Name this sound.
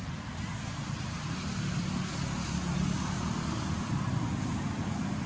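road traffic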